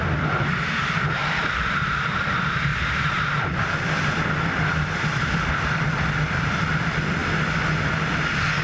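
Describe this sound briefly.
Steady, loud rush of freefall wind buffeting a helmet-mounted action camera.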